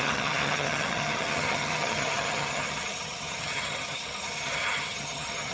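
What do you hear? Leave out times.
Brazing torch flame hissing steadily as it heats a copper refrigerant line joint on a new service valve.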